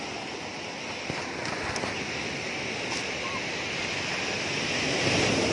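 Surf breaking and washing up a pebble beach, a steady rushing that swells a little near the end, with some wind on the microphone.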